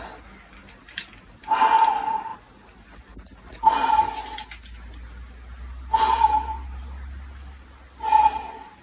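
Climber breathing hard on a strenuous route: forceful, partly voiced exhales, one about every two seconds, five in all.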